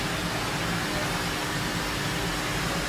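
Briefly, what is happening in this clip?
Compressed-air spray gun hissing steadily while spraying glaze onto a ceramic squat toilet pan, with a faint steady hum underneath.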